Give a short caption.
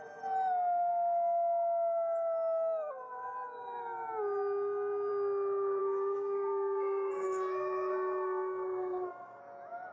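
Gray wolves howling in chorus: several long howls overlap, the loudest each starting on a high note and stepping down to a lower held note.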